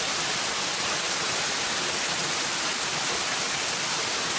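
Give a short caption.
A small, gentle waterfall: water falling and splashing in a steady, unchanging rush with an even hiss.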